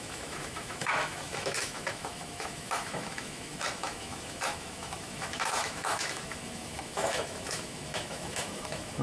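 Irregular sharp plastic clicks and taps as the bottom access panel of an Acer Aspire 5680 laptop is pried and worked open with fingers and a small screwdriver, a pair of louder clicks about six seconds in.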